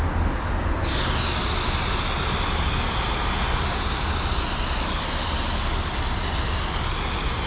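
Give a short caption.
Aerosol spray-paint can spraying: a short burst.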